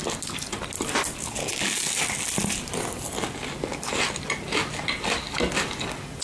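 Flaky maple-pecan puff pastry crackling and tearing as it is broken and bitten, with one longer crinkly crackle about one and a half seconds in. Soft small crunches and clicks of eating close to the microphone follow.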